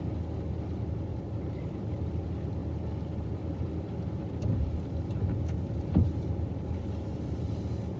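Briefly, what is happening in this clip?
Steady low rumble heard inside a car as a double-stack freight train rolls past.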